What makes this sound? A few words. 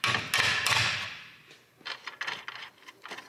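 impact wrench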